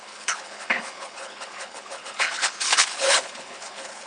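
Blue painter's tape being pulled off its roll and pressed onto the ceiling edge: a series of short, hissing rasps, bunched together about two and a half to three and a half seconds in.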